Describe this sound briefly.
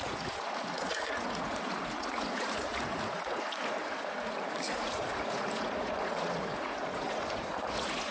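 Small lake waves lapping and trickling among shoreline rocks, a steady watery wash, with a few short clicks and knocks.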